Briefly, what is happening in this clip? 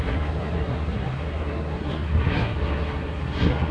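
Kobelco crawler excavator's diesel engine running steadily as the machine swings, with a few sharp metallic clanks from the machine.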